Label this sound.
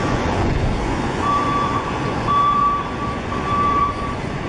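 reversing alarm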